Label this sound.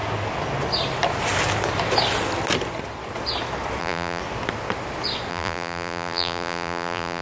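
bird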